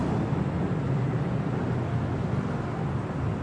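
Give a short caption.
Steady city road traffic.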